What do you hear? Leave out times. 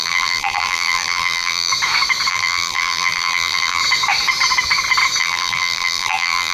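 A dense chorus of frogs calling, many overlapping in steady pulsing trills.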